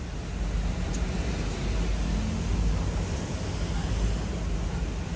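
Parked buses' engines idling, a steady low rumble with background hiss.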